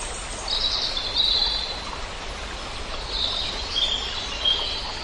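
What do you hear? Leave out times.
Small birds chirping in short, high calls scattered throughout, over a steady outdoor background hiss.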